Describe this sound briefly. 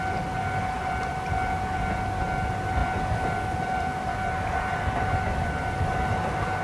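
Trackside railway warning alarm ringing steadily on one pitch, over the low rumble of a KiHa 200 series diesel railcar approaching at very low speed.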